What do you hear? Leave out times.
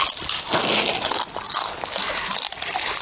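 Several people crunching and biting through crispy papad snacks in quick, irregular crackles, with the crinkle of plastic snack packets.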